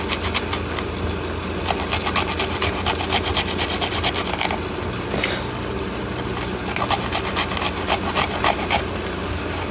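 Garlic clove grated on a small handheld metal grater: quick, light rasping strokes in runs, with a pause a little past halfway.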